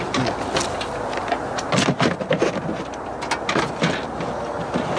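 Handling knocks and clicks from a portable butane camp stove being lifted and shifted about on a hard surface, with the sharpest knock about two seconds in and two more near the four-second mark.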